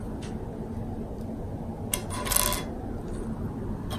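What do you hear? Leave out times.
Small plastic candy charms being picked up and set onto slime in a plastic tub: scattered light clicks and taps.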